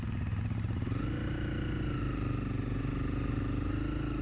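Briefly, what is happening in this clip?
Honda CRF250 Rally's single-cylinder engine working through deep sand, its revs rising and falling as the throttle is worked, with three spells of higher revs.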